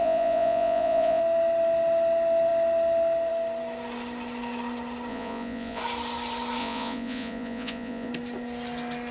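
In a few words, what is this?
pottery wheel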